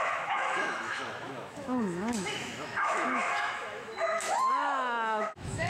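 A dog yipping and giving short cries that rise and fall in pitch, the longest and loudest a little before the end, over a background of people's voices. The sound breaks off suddenly just before the end.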